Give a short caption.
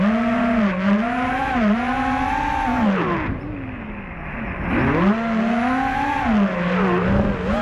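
FPV racing quadcopter's brushless motors and propellers whining, the pitch rising and falling constantly with the throttle.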